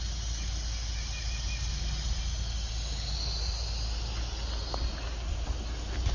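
Insects trilling steadily in a high, thin chorus, with a few footsteps crunching on dry leaf mulch at the start and again near the end.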